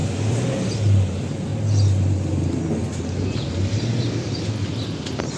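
Street traffic noise: a motor vehicle's engine running with a steady low hum that swells and eases, under general street noise and a few faint bird chirps.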